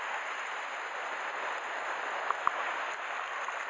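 Sea water washing and fizzing over shore rocks, a steady hiss of surf, with two short sharp clicks about two and a half seconds in.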